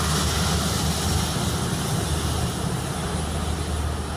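Airliner engines running on the runway: a steady engine noise with a strong deep hum, slowly fading.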